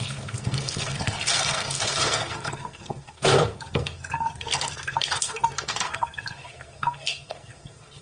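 Salt brine poured from a bowl through a metal sieve of soaked sunflower seeds into a stainless kitchen sink, splashing for about two and a half seconds. A sharp knock comes about three and a half seconds in, then water drips from the sieve as the seeds drain.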